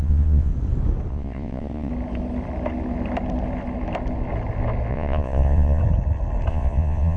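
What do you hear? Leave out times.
Riding noise of a Stromer ST2 electric bike, picked up by a camera mounted on the frame: wind rushing over the microphone and tyre rumble on pavement.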